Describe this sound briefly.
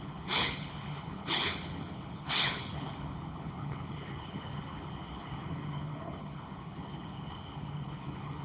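Kapalbhati breathing.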